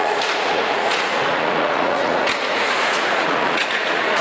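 Live ice hockey play: a steady hiss of skates on the ice, broken by several sharp clacks of sticks on the puck and ice.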